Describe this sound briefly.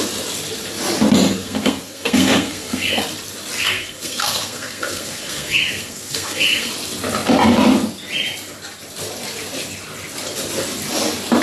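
Water running from a tap into a kitchen sink while steel and plastic dishes are scrubbed and rinsed, with utensils knocking and clinking against each other now and then.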